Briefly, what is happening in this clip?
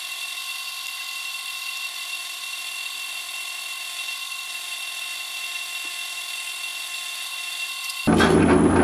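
Metal lathe running with a steady whine as it turns and drills a steel part with a twist drill held in the tailstock chuck. The sound changes abruptly several times: a quieter scratchy stretch.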